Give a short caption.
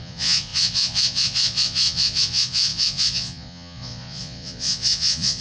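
Abrasive paper rubbed back and forth on the steel crankshaft of an air compressor pump to clean off rust.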